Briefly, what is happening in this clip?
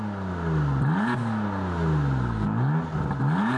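Stationary performance-car engines free-revving. After a brief steady idle, a long series of rev blips follows, each rising and falling in pitch.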